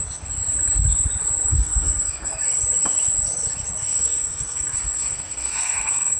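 Insects in the riverside vegetation trilling steadily at one high pitch, with fainter chirps around it and a few soft low bumps on the microphone.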